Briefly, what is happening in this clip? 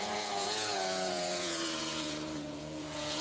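Jet sprint boat engine running hard at high revs.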